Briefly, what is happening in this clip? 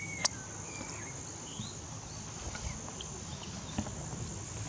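Steady high-pitched chirring of insects in a grassy meadow.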